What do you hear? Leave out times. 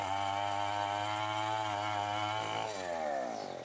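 Stihl MS 381 two-stroke chainsaw running at full throttle, cutting through a thick teak trunk, its pitch dipping briefly a few times as the chain is loaded.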